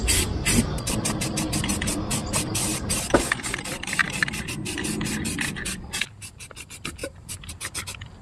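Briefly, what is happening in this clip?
Aerosol spray-paint can spraying in short, uneven bursts, faint.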